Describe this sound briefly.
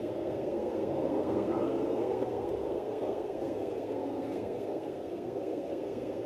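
A train passing close by.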